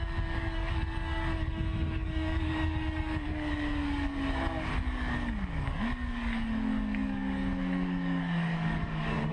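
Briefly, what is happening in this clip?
2008 Yamaha YZF-R6's 600 cc inline-four engine running hard at high revs, heard from onboard with wind rushing past.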